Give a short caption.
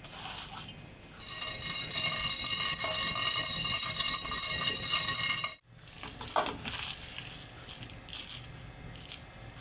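Hands squeezing and tossing sliced onions with flour in a steel bowl, soft rustling and crunching swishes.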